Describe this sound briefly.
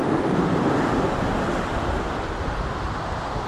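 Ocean surf washing over and around shoreline rocks, with wind buffeting the microphone.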